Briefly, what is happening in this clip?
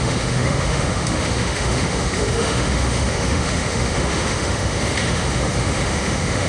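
Fountain water falling and splashing steadily into its basin.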